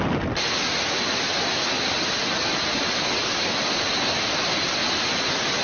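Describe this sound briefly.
Jet fighter engines running at high power on a carrier flight deck: a loud, steady rush of noise with a high-pitched turbine whine.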